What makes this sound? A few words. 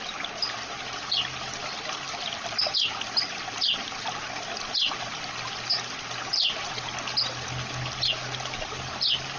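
water drip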